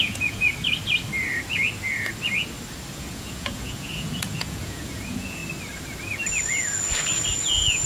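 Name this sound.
knocking, birds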